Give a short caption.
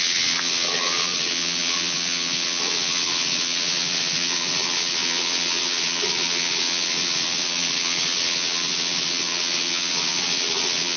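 Shower running: water spraying steadily from the shower head with an even, continuous hiss.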